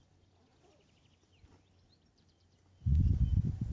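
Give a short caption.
Songbirds chirping and whistling in the trees.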